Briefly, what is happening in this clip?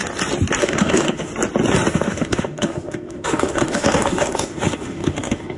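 Gloved hands crinkling and rustling a foil stand-up pouch and the clear plastic bag of crumbly baked cornstarch chunks inside it, in bursts with short pauses.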